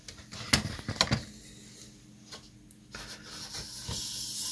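A few light knocks and clicks of metal and plastic printer parts being handled as the carriage is freed from an inkjet printer chassis, with two sharper knocks about a second in and fainter taps later.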